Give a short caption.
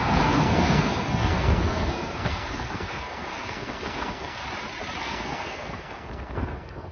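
Great Western Railway Hitachi Intercity Express Train passing through a station at speed.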